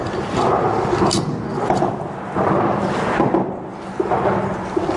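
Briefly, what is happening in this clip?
A drum fish being unhooked and handled by hand: scattered sharp clicks and taps.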